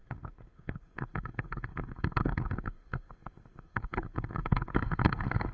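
Bicycle clattering and rattling over a bumpy dirt trail, with many quick irregular knocks over a steady rushing noise, louder from about one and a half seconds in.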